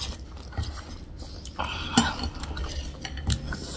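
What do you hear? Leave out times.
Metal spoons and forks clinking and scraping against plates as two people eat, in a scatter of short separate clinks.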